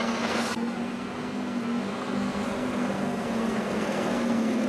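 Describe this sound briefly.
Diesel double-decker bus engines running close by as buses pass and pull up at a stop.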